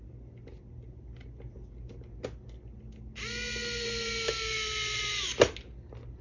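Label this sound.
electric screwdriver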